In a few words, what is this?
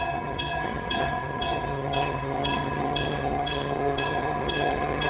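crossing bell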